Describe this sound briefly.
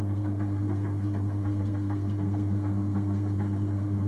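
Electric potter's wheel running with a steady low hum, while wet hands swish and squelch against the spinning clay as the walls of a thrown cylinder are lifted.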